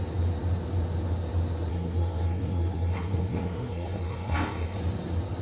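Steady low drone of the ship's machinery, with a few light metal knocks and clicks as parts of a steel gym frame are fitted together. The sharpest knock comes just before the end.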